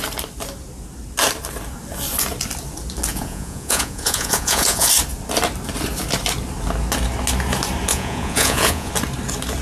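Thin clear plastic card sleeves crinkling as baseball cards are slid into them, with scattered small clicks and crackles of card against plastic.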